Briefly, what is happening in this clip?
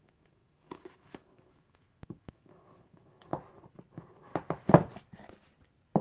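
Plastic shrink wrap being slit and torn off an iPad mini's cardboard box, crinkling.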